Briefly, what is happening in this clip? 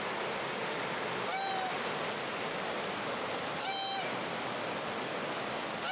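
Domestic goose of the knob-billed swan-goose type honking on the water.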